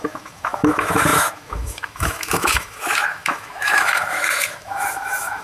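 Hands pressing and patting loose potting soil in a plastic pot: scratchy rustles and a few soft knocks, the sharpest about half a second in.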